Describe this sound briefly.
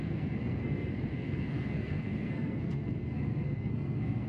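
Steady running noise of an N700A Shinkansen at speed, heard inside the passenger cabin: a dense low rumble and rush, with a thin steady high tone over it.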